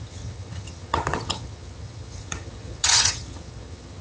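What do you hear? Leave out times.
Small nanoblock-style plastic mini bricks being pressed and snapped together by hand.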